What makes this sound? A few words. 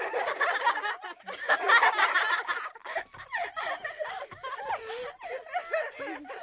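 laughing crowd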